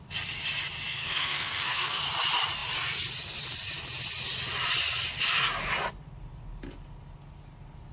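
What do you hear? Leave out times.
Jet of air hissing from a blower nozzle: a brief puff.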